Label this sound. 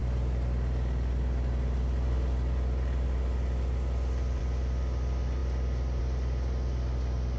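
engine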